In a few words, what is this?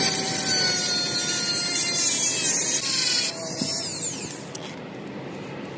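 power tool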